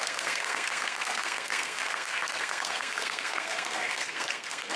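Audience applauding, a dense mass of clapping that thins out and quietens near the end.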